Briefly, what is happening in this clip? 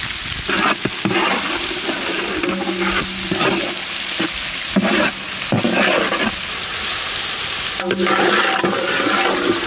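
Chopped onions sizzling loudly in hot oil in a large iron pan, with sharp clicks and scrapes as they are stirred.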